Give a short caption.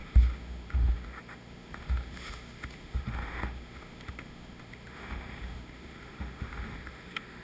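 Irregular low thumps and rustling on a helmet-mounted camera's microphone as the wearer moves about.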